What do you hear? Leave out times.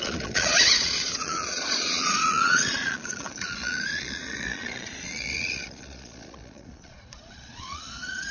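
Arrma Kraton 6S RC monster truck's brushless motor and drivetrain whining, rising and falling in pitch again and again as the throttle comes on and off, over the rushing noise of its tyres on loose dirt.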